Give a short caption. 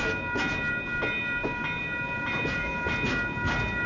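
Train running on the rails, its wheels clicking over rail joints, with a steady high-pitched whine of several tones throughout.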